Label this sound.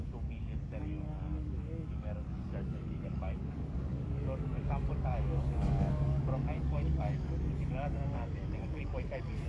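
speech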